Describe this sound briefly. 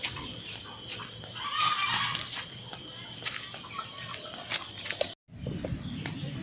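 Village chickens.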